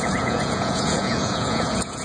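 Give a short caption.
Outdoor ambience: a steady background hiss with small birds chirping now and then, and a few sharp clicks.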